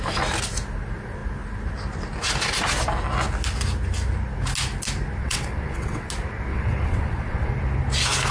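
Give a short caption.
Pages of a graphic novel being turned by hand.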